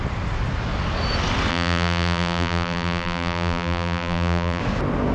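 Steady rushing noise of wind on an action camera's microphone and road traffic while cycling along a busy city road; the hiss thins a little about four and a half seconds in.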